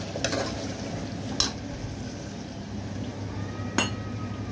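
Mutton with ginger-garlic paste sizzling in an aluminium pressure cooker while a steel ladle stirs it, with a few sharp metal clinks against the pot. The last clink, about four seconds in, rings briefly.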